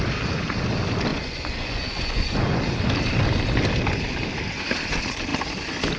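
Wind buffeting the camera microphone over the rumble of a Yeti SB5 mountain bike's tyres rolling down a dirt singletrack, with small clicks and rattles. Near the end a single sharp clack as the front wheel hits a metal cattle guard.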